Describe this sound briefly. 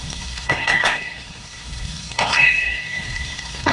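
Diced Spam frying in vegetable oil in a cast iron Dutch oven: a steady sizzle, broken by the knocks and scrapes of a utensil stirring against the pot.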